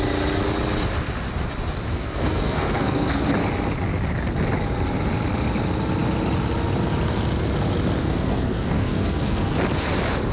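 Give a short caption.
Go-kart engine heard from onboard the kart, with wind buffeting the microphone.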